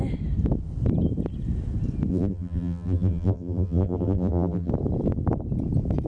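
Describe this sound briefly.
Strong wind buffeting the microphone.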